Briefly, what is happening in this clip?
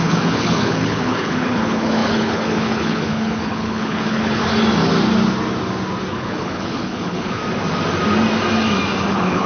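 Street traffic noise: motor vehicle engines running, with a low engine drone that shifts in pitch a few times.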